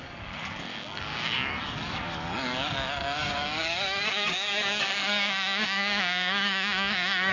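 Dirt bike engines running, with one revving up and down and growing louder from about two and a half seconds in.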